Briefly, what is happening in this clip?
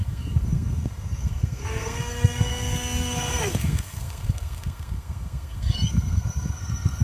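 Electric motor of a radio-controlled mini eco racing boat whining as it runs in bursts.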